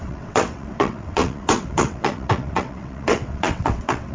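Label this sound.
hammer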